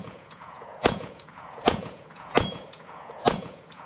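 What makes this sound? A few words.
handgun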